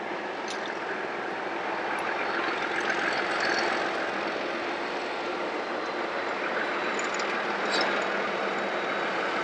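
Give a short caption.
White Pass & Yukon narrow-gauge diesel locomotive hauling a passenger train, its engine running steadily and growing louder as it approaches.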